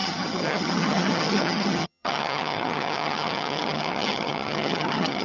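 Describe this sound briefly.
Small open boat under way on a choppy sea: an outboard motor running with a steady hum, wind buffeting the microphone and water rushing and splashing along the hull.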